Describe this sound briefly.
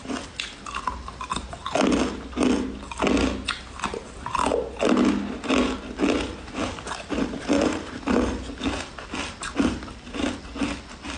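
Carbonated ice being bitten and chewed close to the microphone.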